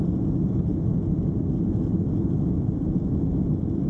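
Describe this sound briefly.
Steady, low cabin noise of a Boeing 767-300ER climbing after takeoff: engines and airflow heard from inside the cabin, with no change in pitch or level.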